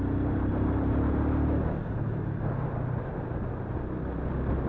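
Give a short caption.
Yamaha FZ-25's single-cylinder engine running as the motorcycle rides along in traffic, its note rising again at times.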